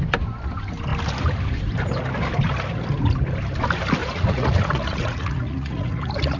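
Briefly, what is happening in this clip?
Seawater sloshing and trickling against the stern of a boat, with scattered small splashes. A low, steady motor hum runs underneath.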